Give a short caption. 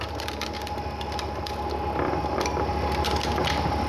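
Engine-driven homemade wooden corn sheller running, with dry cobs and kernels clattering and cracking against its nail-studded wooden drum and box.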